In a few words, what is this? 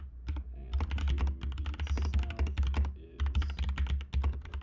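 keyboard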